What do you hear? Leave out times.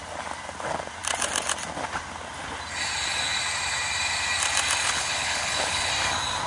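JR Hokkaido KiHa 40 diesel railcar approaching on snowy track.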